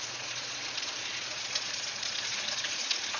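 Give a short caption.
Semolina-coated fish pieces deep-frying in hot oil in a steel pan: a steady, dense crackling sizzle. A slotted steel spoon stirs and turns the pieces in the oil now and then.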